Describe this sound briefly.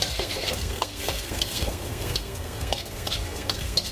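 Eggs sizzling in hot oil in a steel wok, with a slotted metal spatula scraping and tapping against the wok as they are broken up and scrambled, making many short sharp clicks over the steady sizzle.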